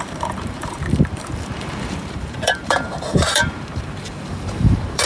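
The last thin trickle of water pours from a small aluminium camping kettle into a titanium mug. Then come sharp metallic clicks and clinks as the kettle is handled, the loudest a little under 3.5 seconds in, and a quick cluster of clinks near the end as the kettle is set down.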